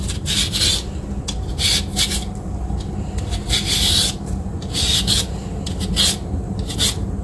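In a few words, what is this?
vegetable peeler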